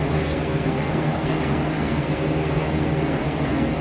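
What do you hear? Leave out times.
Electric fan running steadily: a low hum made of several steady tones under an even hiss.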